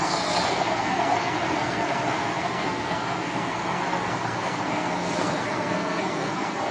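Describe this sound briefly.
Hong Kong MTR M-Train running through a tunnel, heard from inside the car: a steady rumble and rush from the wheels, track and traction equipment.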